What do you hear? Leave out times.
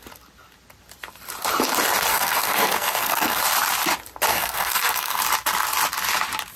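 Cellophane bags and tissue paper crinkling and rustling as a small order is packed into a cardboard box. Two long stretches of handling, with a quieter middle broken by a few sharp clicks.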